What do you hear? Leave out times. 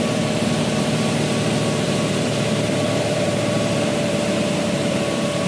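Cockpit drone of a single-engine propeller airplane's engine and propeller running steadily in flight.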